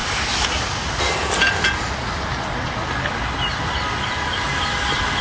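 Wind buffeting the phone's microphone outdoors: a steady, uneven low rumble with a fainter hiss above it.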